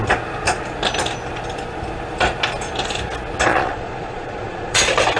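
Small metal parts of a DVD drive clicking and clinking as they are pried apart and handled by hand: a scattering of light, separate clicks, the sharpest about two and a half seconds in.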